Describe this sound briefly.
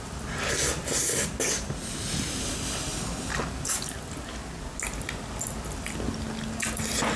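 Eating at the table: chopsticks clicking now and then against the stew pot and side-dish bowls, with chewing between the clicks.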